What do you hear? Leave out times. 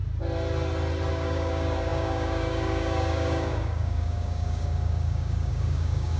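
BNSF freight train with diesel locomotives approaching, a low rumble growing steadily louder as it nears.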